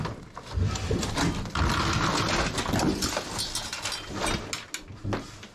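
Irregular knocks, clatter and scraping of junk and debris being handled and moved about during a house clean-out.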